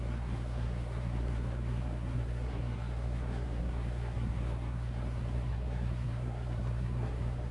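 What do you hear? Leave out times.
Motorboat engine running steadily at cruising speed, a constant low drone, with water rushing and splashing along the hull.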